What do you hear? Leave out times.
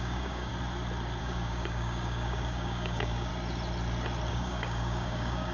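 Kubota tractor's diesel engine running steadily under way, growing gradually louder as the tractor comes closer, with a few light knocks.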